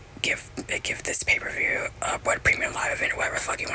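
Close whispered speech: soft, breathy talking with sharp hissing consonants.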